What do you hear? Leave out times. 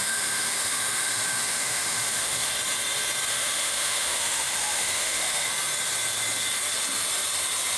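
Handheld hot-air plastic welding gun running steadily: its blower makes a constant rushing hiss with a steady high whine as it blows hot air to weld vinyl floor covering.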